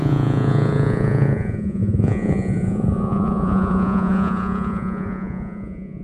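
Small motorcycles passing one after the other on a gravel road, engines running; the second is a step-through scooter. The sound fades away near the end.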